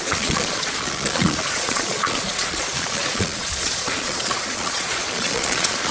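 Water sloshing and splashing around a stand-up paddleboard as it is paddled, in irregular strokes, with one sharp click a little past two seconds in.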